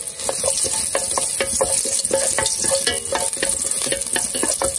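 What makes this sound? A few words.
frying food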